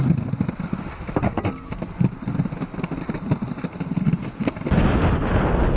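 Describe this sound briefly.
Longboard wheels rolling over paving slabs, heard from a camera mounted on the board: a continuous rumble with sharp knocks now and then.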